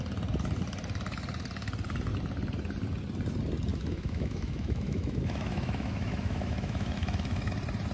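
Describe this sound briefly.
Steady low drone of engines running: a car and a van driving slowly past, with motorcycles idling in a queue.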